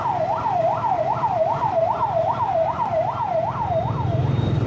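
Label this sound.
ambulance siren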